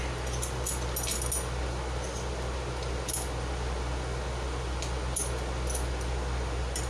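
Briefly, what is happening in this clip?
Metal hand tools clinking and rattling as they are rummaged through to find the right-size wrench or socket.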